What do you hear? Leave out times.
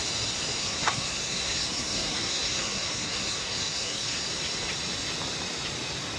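Rainforest ambience: an even hiss.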